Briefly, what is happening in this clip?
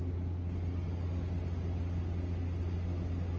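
Small propeller airplane's engine and propeller drone heard inside the passenger cabin in flight: a loud, steady, deep hum that does not change.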